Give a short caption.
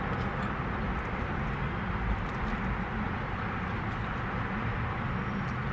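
Steady hum and hiss inside a parked car, with a few faint small clicks.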